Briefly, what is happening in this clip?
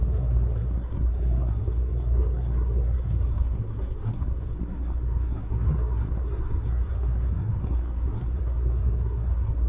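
Truck engine and road noise inside the cab while driving at highway speed.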